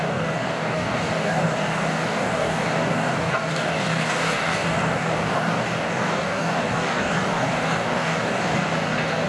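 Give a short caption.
Kiesel KTC 390 demolition excavator's diesel engine running steadily with a constant low hum, along with occasional knocks and clatter from the machine at work.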